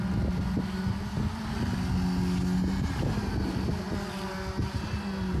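Concrete-pouring machinery running with a steady engine hum that wavers slightly in pitch, with scattered sharp knocks from the work on the wet slab.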